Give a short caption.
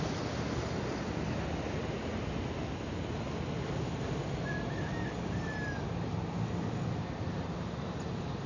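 Wake waves from a passing boat washing and lapping against the riverbank, with wind on the microphone and a steady low engine hum underneath.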